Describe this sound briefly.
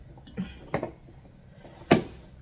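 A small metal spoon clinking against a ceramic bowl and plate.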